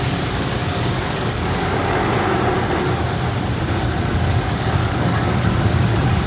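Automatic tunnel car wash heard from inside the car's cabin: a steady rush of water and foam spraying against the windshield and body, with a low rumble underneath, growing slightly louder near the end.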